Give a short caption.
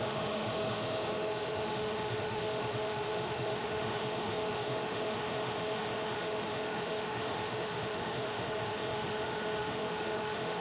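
Twin-screw fish feed extruder line running steadily: a loud, even machine noise with a constant high whine over it.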